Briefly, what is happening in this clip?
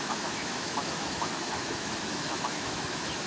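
A swollen, muddy stream in flood rushing over rocks: a steady, unbroken rush of water.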